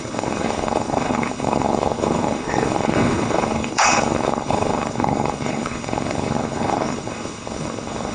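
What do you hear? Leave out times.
Hairless kitten purring steadily, close up, as it rubs its face against a man's cheek.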